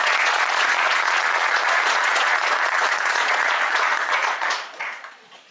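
Audience applauding, a dense steady clapping that dies away about four and a half seconds in, with a few last single claps.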